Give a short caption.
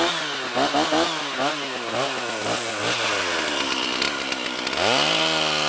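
Gas chainsaw being pull-started: several short pull-cord rips among handling knocks.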